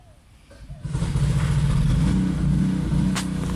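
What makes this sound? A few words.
engine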